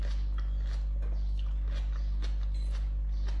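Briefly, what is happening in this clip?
A person chewing a mouthful of stir-fried noodles and vegetables close to the microphone: irregular soft clicks and crunches, over a steady low hum.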